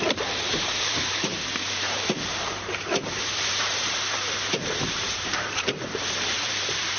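Steady running of the construction machinery at a rooftop concrete pour, a constant low engine hum under a broad noise, with short scattered clanks and scrapes over it.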